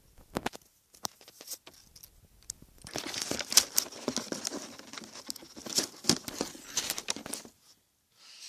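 Handling noise from the recording camera being moved and set up, rubbing against clothing: scattered clicks and knocks, then a dense stretch of rustling and knocking that stops about a second before the end. A short soft hiss follows near the end.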